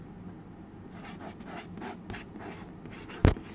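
White chalk writing on a chalkboard: a run of faint, short scratching strokes, then one sharp tap about three and a half seconds in.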